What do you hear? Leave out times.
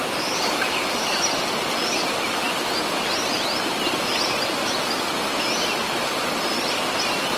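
Outdoor ambience: a steady rush like running water.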